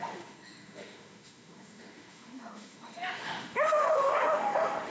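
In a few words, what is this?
dog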